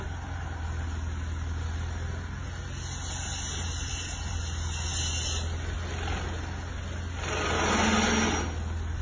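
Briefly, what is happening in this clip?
Gentec GE970 hydraulic plate compactor, hung from a crane boom, vibrating a wooden pile down, heard as a steady low hum from the machinery.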